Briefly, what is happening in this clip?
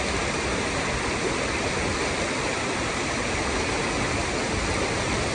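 Shallow rocky river flowing steadily over stones, an even rushing of water.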